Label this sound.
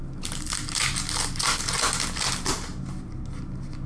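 card pack wrapper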